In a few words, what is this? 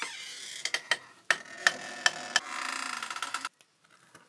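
pouring water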